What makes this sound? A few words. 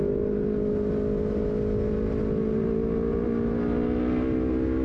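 motorcycle exhaust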